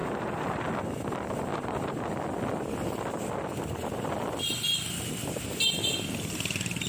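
Wind rushing over the microphone on a moving motorbike, easing a little about two-thirds of the way in. Then a motorbike horn gives two short beeps, about a second apart.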